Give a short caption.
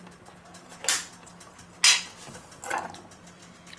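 A ring-pull lid on a tin of pineapple rings is torn free with a short metallic rip. A few sharp metal clatters and knocks follow.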